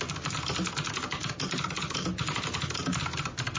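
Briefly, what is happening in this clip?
Fast, continuous typing on a Vortexseries VX7 Pro mechanical keyboard fitted with Outemu Blue clicky switches: a dense run of key clicks.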